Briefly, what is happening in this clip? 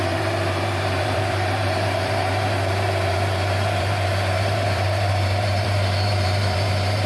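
Heavy diesel truck engine running at low revs, a steady low drone that grows slowly louder as the truck nears.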